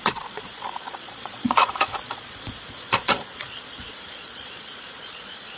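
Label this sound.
rice cooker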